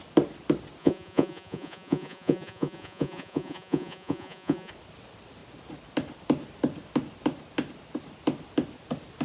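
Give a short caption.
Small squeegee scraping chalk paste back and forth over a silkscreen transfer on a wooden sign.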